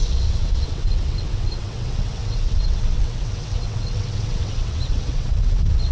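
Wind buffeting the microphone: an uneven low rumble that swells near the end. A faint, high chirping repeats steadily in the background.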